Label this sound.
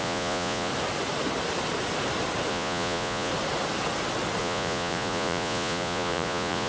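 water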